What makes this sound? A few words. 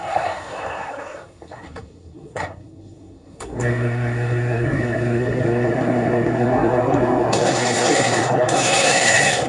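wood lathe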